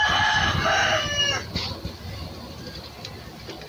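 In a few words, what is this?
rooster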